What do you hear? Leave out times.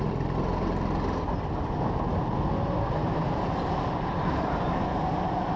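Indoor rental go-kart's motor running under throttle, heard from on board.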